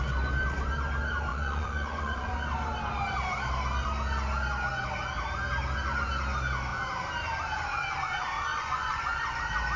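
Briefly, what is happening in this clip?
Several fire engine sirens wailing at once, their slow rising-and-falling wails overlapping out of step, over the rumble of idling diesel engines.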